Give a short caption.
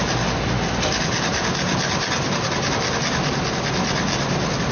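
Graphite pencil shading on drawing paper: faint, scratchy strokes that come in spells, stopping and starting.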